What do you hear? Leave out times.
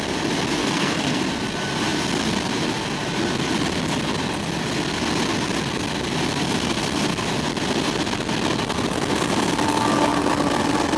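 An empty coal train's steel hopper cars roll past at speed with a steady rumble and rattle of wheels on rail, and a locomotive goes by with them.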